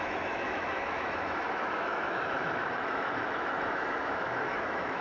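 Steady din of a busy exhibition hall mixed with the truck-engine sound of radio-controlled model trucks.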